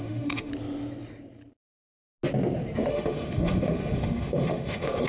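A steady low hum that cuts off abruptly, then after a brief dead silence, rustling handling noise with many scattered knocks and clicks.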